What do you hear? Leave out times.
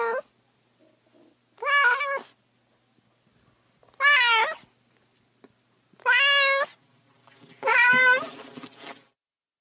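Domestic cat meows, one after another.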